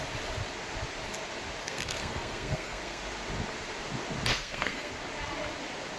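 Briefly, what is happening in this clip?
Steady hiss of room noise with a few small clicks and rustles as a syringe and vial are handled.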